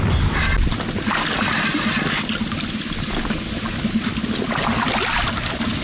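River water splashing and trickling in the shallows around a hooked catfish being landed by hand, with many small irregular splashes.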